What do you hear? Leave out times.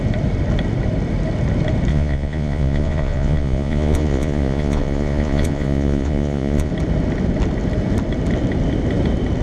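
Steady rushing rumble of a moving bicycle ride, with wind on the microphone and tyre and road noise.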